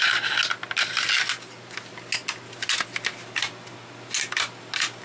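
Freshly oiled semi-automatic pistol being put back together: a short metallic scrape as the slide goes onto the frame rails, then a string of sharp metal clicks as the slide and parts are worked into place.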